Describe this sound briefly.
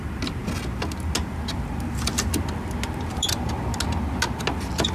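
Scattered clicks and knocks of hands handling parts inside an open desktop computer case, over a low steady hum.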